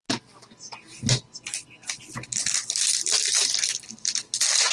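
A trading card pack's foil wrapper being torn open and crinkled: a dense crackling rustle that builds over the second half and is loudest near the end. Before it come a few sharp clicks of cards being handled.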